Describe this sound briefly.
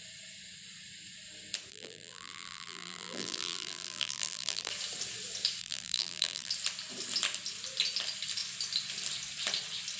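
Hot oil sizzling and crackling in a steel wok as chopped pieces fry.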